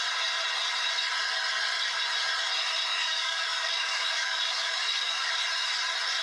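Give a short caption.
The LNER A3 Pacific steam locomotive Flying Scotsman standing with a steady hiss of escaping steam.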